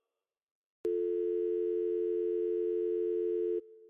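Telephone dial tone: one steady, unbroken hum starting about a second in and cutting off sharply near the end, with a brief fading echo.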